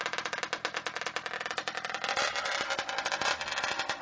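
RCMAX 80cc two-stroke gas engine in a 1/5-scale RC monster truck running loudly on its first start, warming up. About halfway through it briefly revs up, growing louder and higher, then settles back.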